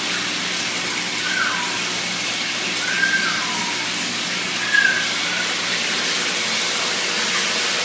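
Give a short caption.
Steady hiss and hum of room or enclosure equipment.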